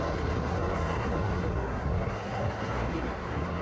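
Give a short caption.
Jet airliner passing.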